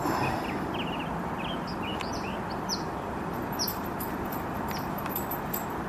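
Small birds chirping, many short quick calls scattered through, over a steady rush of outdoor background noise.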